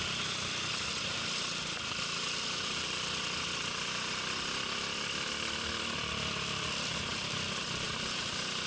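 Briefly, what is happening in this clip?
Briggs & Stratton LO206 single-cylinder four-stroke kart engine heard onboard at racing speed, its pitch climbing and falling again and again as the driver accelerates out of corners and lifts for the turns.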